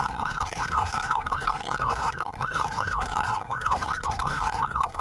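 Police cruiser siren in fast yelp mode, its pitch sweeping rapidly up and down about three times a second, heard through the patrol car's dashcam.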